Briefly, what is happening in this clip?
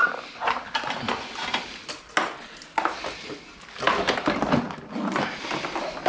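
Clattering and rattling of stripped car dash parts (the plastic heater box, wiring loom and metal brackets) as they are picked up and handled in armfuls, with many small knocks and clicks.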